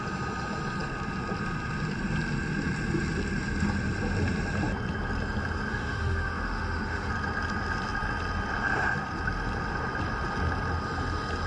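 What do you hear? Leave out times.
Underwater ambience picked up by a camera in a dive housing.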